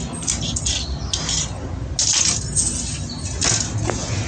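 A few scattered light clicks and clinks, about one a second, as the thin glass backlight tube and the metal back panel of a dismantled LCD monitor are handled.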